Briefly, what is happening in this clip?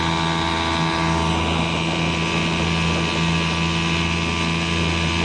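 1960s Eska Golden Jet 5 HP two-stroke outboard motor, running on a rebuilt carburettor, drives the boat at a steady high speed.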